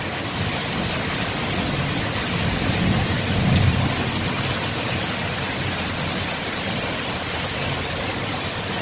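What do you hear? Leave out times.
Thunderstorm: steady rain with thunder rumbling several times.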